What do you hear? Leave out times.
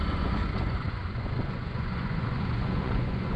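Wind buffeting the microphone over a motorcycle running at riding speed.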